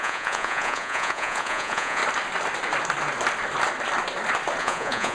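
An audience applauding steadily, many hands clapping at once, at the end of a presentation.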